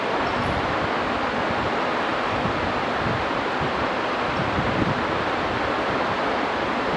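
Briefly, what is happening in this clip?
A steady hiss of background noise, with a few light clinks and knocks from the metal top cap and fittings of a constant-head permeameter mould being handled and fitted.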